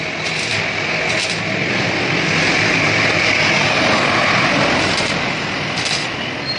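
Gas brazing torch flame hissing steadily while a refrigerator compressor's pipe joint is brazed, swelling louder about halfway through and then easing. A steady low hum runs underneath.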